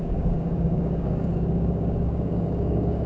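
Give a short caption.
Motorcycle engine running with wind and road noise, picked up by a camera mounted on the moving bike.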